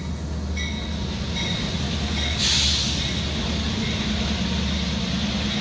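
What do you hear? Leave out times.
CSX diesel freight locomotives pull out of a tunnel and pass close by, engines rumbling deeply.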